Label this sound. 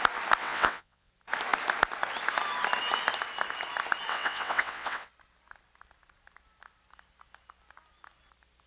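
applause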